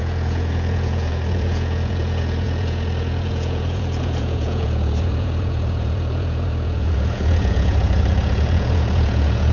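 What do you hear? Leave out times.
Heavy diesel construction machinery engines running steadily with a deep drone.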